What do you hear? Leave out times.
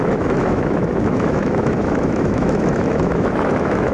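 Car driving at speed with wind buffeting the microphone, mixed with road and engine noise: a loud, steady rush.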